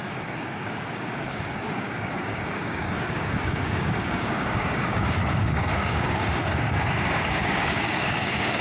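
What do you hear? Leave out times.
Steady rushing water of a brook running full after heavy rain.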